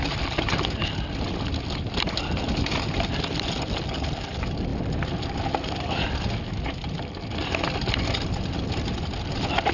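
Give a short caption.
Mountain bike ridden fast down a rough dirt trail: a steady rush of wind on the camera's microphone and tyre rumble, with frequent rattles and knocks from the bike over bumps.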